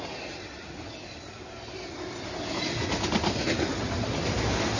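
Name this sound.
freight train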